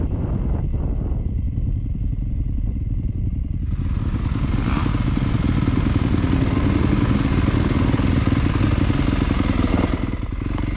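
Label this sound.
dirt bike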